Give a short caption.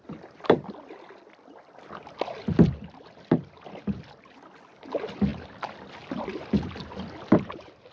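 Kayak paddling: the paddle blades dipping and splashing in the water.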